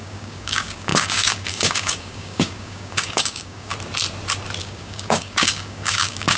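A toy mouse on a cat teaser string is flicked and dropped onto a foam floor mat, giving a run of sharp, irregular taps and clicks.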